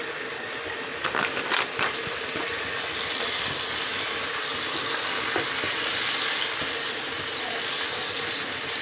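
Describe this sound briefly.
Chicken korma masala, wet with a splash of water, sizzling and bubbling steadily in a nonstick wok over a gas flame. A faint steady hum sits underneath.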